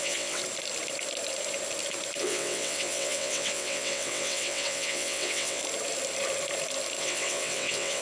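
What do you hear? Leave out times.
Underwater sound picked up by a camera in its housing: a steady hum with scattered faint clicks and crackles.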